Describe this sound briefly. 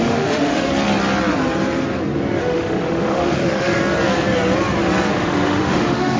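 A pack of 360 sprint cars racing on a dirt oval, several 360-cubic-inch V8 engines running hard at once, their pitch constantly rising and falling as the cars lap past.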